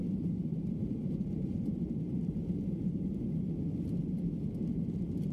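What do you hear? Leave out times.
Steady, loud cabin rumble of a jet airliner's engines and airflow as heard inside the passenger cabin during the climb, with its flaps still extended. It is an even low roar with no change throughout.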